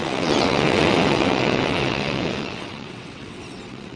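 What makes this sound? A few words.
waves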